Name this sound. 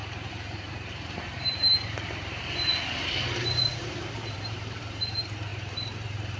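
motorcycle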